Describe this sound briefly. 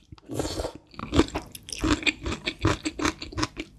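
Close-miked mouth sounds of eating spicy instant noodles: wet chewing with dense sticky clicks, broken several times by short, louder slurps as noodles are drawn into the mouth.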